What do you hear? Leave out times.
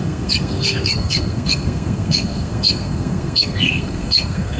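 Pet parakeets chirping.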